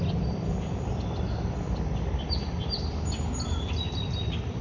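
Steady low rumble of a jet airliner passing high overhead, with small birds chirping several times in the middle.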